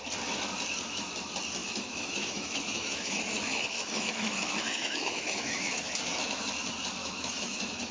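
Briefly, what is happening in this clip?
Electric slot cars running on a plastic slot-car track: a steady motor whir with a high whine that rises and falls with speed.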